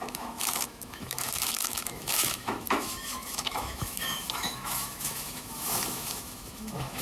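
A plastic bag and card stamp folders being handled, crinkling and rustling on and off.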